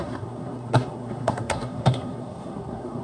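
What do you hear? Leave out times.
Computer keyboard keys tapped in short, irregular bursts of a few quick clicks each.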